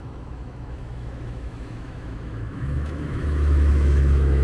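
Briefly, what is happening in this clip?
A motor vehicle's engine running close by over a low rumble.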